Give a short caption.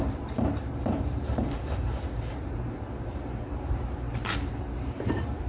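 Kitchen knife cutting through a baked pasta casserole in an aluminium foil pan, making sharp clicks and crinkles as the blade strikes the foil.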